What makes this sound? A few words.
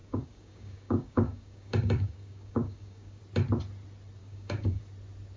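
clicks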